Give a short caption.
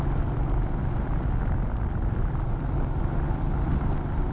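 Royal Enfield Meteor 350's single-cylinder engine running steadily at cruising speed under way, heard from the rider's seat over a steady rush of wind and road noise.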